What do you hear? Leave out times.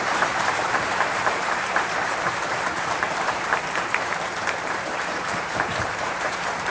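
A final orchestral chord cuts off in the first moment.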